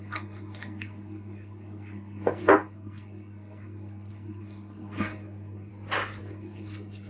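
Lens-cleaning tissue rubbed over a glass lens element in a series of short, scratchy rustles, the loudest about two and a half seconds in, over a steady low hum.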